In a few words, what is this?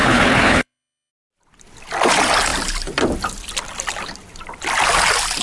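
water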